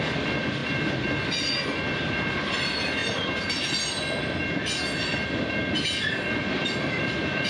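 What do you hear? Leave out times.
Cars of a long mixed freight train rolling past: a steady rumble of steel wheels with irregular clicks as the wheelsets cross rail joints. Over it a level-crossing bell rings steadily.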